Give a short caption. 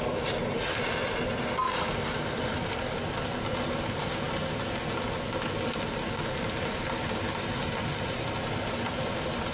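Food sizzling in a small stainless steel pot over a camp stove flame, stirred with a utensil that scrapes and clinks against the pot, over a steady hiss.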